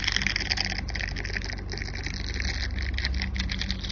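Fingers rapidly scratching and rubbing a textured yellow silicone object close to the microphone: a dense, fast crackle.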